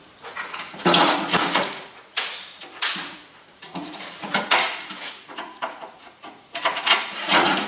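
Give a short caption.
Metal clanking, knocking and scraping as a truck's metal skid plate is pushed into place and its bolts are started.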